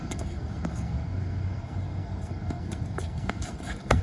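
Tennis rally on a hard court: faint scattered ball-on-racket and ball-bounce clicks from the far side, then a sharp racket strike on the ball from a close forehand about four seconds in, over a steady low rumble.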